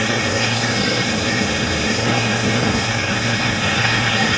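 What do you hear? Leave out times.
Steady mechanical drone of running industrial machinery, several constant tones over a hiss.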